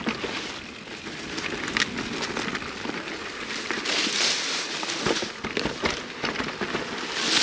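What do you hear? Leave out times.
Electric mountain bike rolling over bush singletrack: tyres crackling over dirt and twigs, with steady clicks and rattles from the bike.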